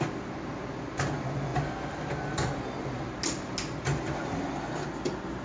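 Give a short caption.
Dr.coffee bean-to-cup espresso machine just after finishing an espresso: a run of irregular sharp clicks and knocks, about eight in all, over a steady low hum.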